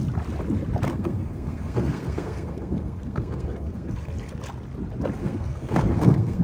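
Small fishing boat rocking on a swell: wind on the microphone and water washing against the hull, with a few short knocks.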